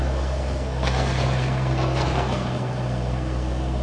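Diesel engine of a compact wheel loader idling, a steady low hum, with faint voices in the background about a second in.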